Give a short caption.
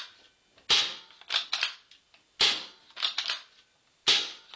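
JT ER2 pump-action paintball pistol firing reballs.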